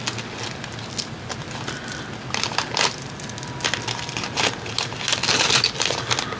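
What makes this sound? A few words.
plastic bag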